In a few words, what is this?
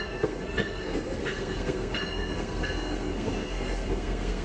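freight train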